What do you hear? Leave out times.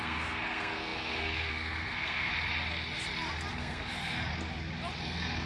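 Beechcraft E.18S's twin Pratt & Whitney R-985 nine-cylinder radial engines at takeoff power as the aircraft rolls down the runway and lifts off.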